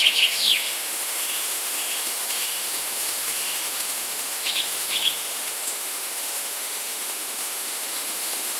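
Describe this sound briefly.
Wind rustling through pine and broadleaf treetops as a steady hiss.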